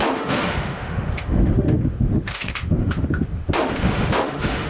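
Sjögren 12-gauge inertia-action semi-automatic shotgun firing three shots, the first about a fraction of a second in and the next two about a second apart near the middle. Each shot has a trailing echo.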